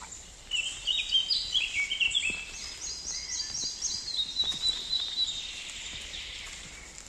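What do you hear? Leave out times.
Songbirds singing in woodland, with phrases of quick repeated high notes coming and going, over faint footsteps on a forest path.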